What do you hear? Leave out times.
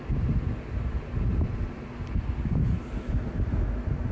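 Low, uneven rumble of microphone noise with a few soft thumps and a faint steady hum.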